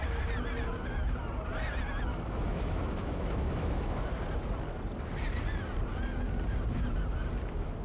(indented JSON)
{
  "title": "Vierge du Villaret, Pont-de-Montvert-Sud-Mont-Lozère, France - A L OMBRE DU VENT #1",
  "date": "2021-04-06 16:07:00",
  "description": "Cueillette et ballade en Lozère par temps de vent et de pluie!\nles herbes sèches tintent, les branches grincent, les fils sifflent et les portails chantent.",
  "latitude": "44.34",
  "longitude": "3.69",
  "altitude": "1101",
  "timezone": "Europe/Paris"
}